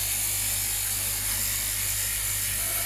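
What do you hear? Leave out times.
Sheep-shearing handpiece on a flexible drive running steadily with a continuous buzz and low hum as it clips through a sheep's fleece.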